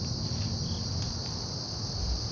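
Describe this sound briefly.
Steady high-pitched buzzing chorus of insects in woodland.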